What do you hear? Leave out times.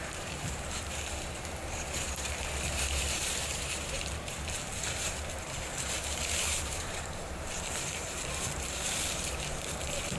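Plastic bag strips crinkling and rustling faintly as they are worked with a plastic crochet hook, in small irregular crackles over a low steady hum.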